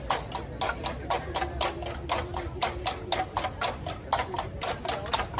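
Bamboo percussion tubes struck with sticks, a quick, steady rhythm of sharp clacks several times a second.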